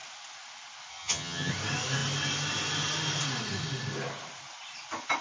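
Electric blender (خلاط) running for about three seconds: it starts suddenly, runs steadily, then spins down. Two sharp clicks follow near the end.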